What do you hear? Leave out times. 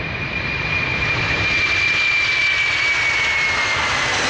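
Boeing 747-400 freighter's four jet engines at takeoff thrust, growing steadily louder as the aircraft rolls toward and past the listener.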